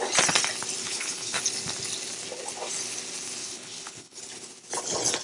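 Beef and vegetables with tomato paste sizzling in a hot cast iron skillet as the paste browns, with a metal utensil scraping and clicking against the pan as they are stirred.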